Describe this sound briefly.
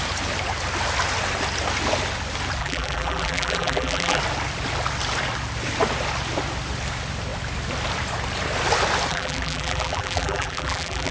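Waves washing on a shore.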